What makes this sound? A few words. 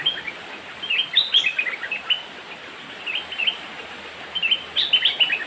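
bulbul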